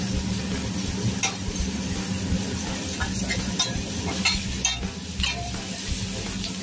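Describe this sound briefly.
Vegetables and seafood sizzling on a hibachi steel griddle while the chef's metal spatula and fork scrape and clink against the hot plate.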